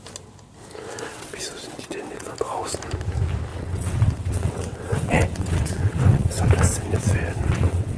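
A person whispering, with footsteps and handling knocks from a moving handheld camera underneath.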